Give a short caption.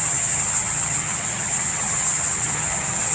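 Steady high-pitched drone of insects in mangrove, with a low uneven rumble on the microphone underneath.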